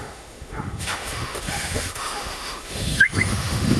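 A Belgian Malinois puppy whining, with a couple of short high yelps near the end, over a steady rustling and scuffling noise.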